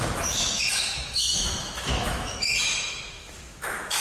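Table tennis rally: the celluloid ball clicking sharply off bats and table, with several short high squeaks of sports shoes on the hall floor.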